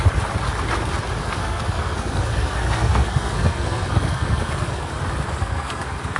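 Wind buffeting a phone microphone held outside the window of a moving 4x4, with the vehicle's tyre and road noise under a steady, heavy rumble.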